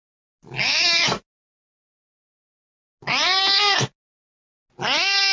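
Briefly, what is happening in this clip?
Domestic cat meowing over and over, about seven separate meows with short silent gaps between them.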